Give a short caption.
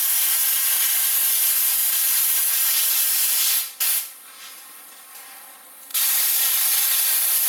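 Airbrush spraying black etch primer.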